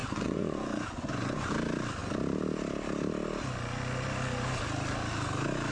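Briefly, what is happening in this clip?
Yamaha WR450F's 450 cc single-cylinder four-stroke engine running under load, its pitch rising and falling with the throttle. Scattered short knocks come through alongside it.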